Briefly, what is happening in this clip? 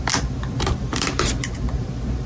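Serama bantam roosters pecking at napa cabbage: irregular crisp clicks of beaks snapping and tearing at the leaves.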